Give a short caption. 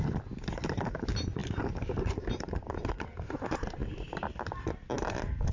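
Metal knocks, clanks and scraping as a tight rear brake drum on a 2015 Toyota Wigo is worked loose and pulled off its hub.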